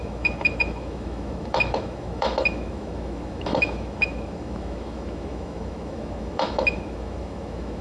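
RadioMaster TX16S radio transmitter giving short high beeps as its scroll wheel is turned through the menus, with a few sharper clicks and beeps when the wheel is pressed to select, about one and a half, two and a half, three and a half and six and a half seconds in.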